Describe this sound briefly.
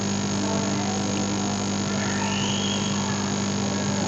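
Steady low electrical hum over faint hiss, with no other distinct sound.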